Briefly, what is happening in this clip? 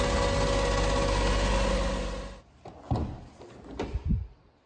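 1997 Mitsubishi Minicab truck's small three-cylinder engine idling steadily.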